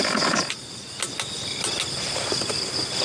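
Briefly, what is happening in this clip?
Insects chirring steadily in a high, even drone, with irregular knocks and clicks of movement and handling scattered over it.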